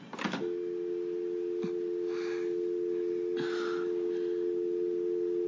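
A click from a desk telephone handset, then a steady two-note dial tone: the caller has hung up and the line is dead.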